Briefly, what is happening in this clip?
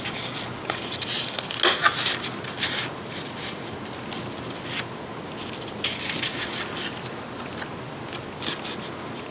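Sheets of card stock and patterned paper being handled and slid against each other: light rustling and scraping.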